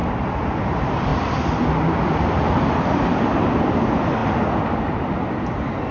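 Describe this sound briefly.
A streetcar running on the tracks below amid steady city road traffic, a continuous rush of tyres and motors.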